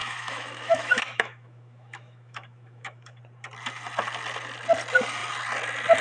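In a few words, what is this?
cuckoo clock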